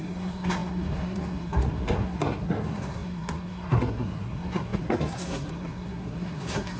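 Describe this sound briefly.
Rear-loading garbage truck at a pickup stop.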